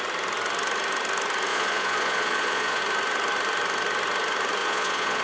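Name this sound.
machine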